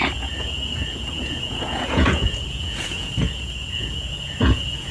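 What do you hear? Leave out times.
A steady, high-pitched chorus of night insects keeps up throughout. Scattered soft knocks and rustles of towel and hay stand out over it as a newborn piglet is rubbed dry.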